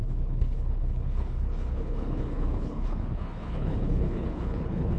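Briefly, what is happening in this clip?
A sportfishing boat's engines running in a steady low drone heard on deck.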